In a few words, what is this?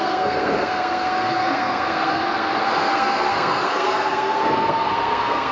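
electric bike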